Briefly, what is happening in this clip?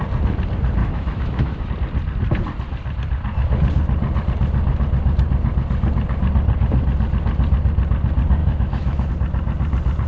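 A sailboat's inboard diesel engine running steadily, a low, even, pulsing rumble.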